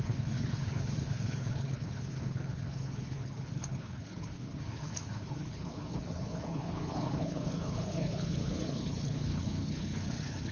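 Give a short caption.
A steady low rumble of a running engine, with background outdoor noise.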